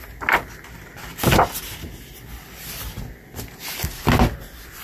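A large hardbound book being handled and shut: a few short rustles and bumps of pages and cover, then a soft thump of the heavy cover closing about four seconds in.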